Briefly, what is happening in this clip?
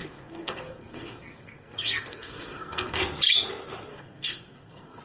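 Young budgerigars fluttering and flapping their wings in a wire cage.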